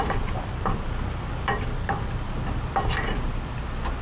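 Wooden spoon stirring raspberries and sugar in a small metal saucepan, tapping against the pan's side about six times at an uneven pace, over a faint steady hiss as the fruit cooks down into a sauce.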